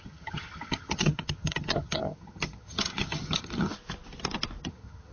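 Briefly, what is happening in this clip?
Carp fishing reel clicking in quick, irregular runs as a hooked carp is played on a bent rod.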